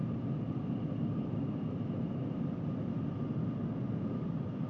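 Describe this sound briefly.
Cabin noise of the Shanghai Transrapid maglev train running at about 431 km/h.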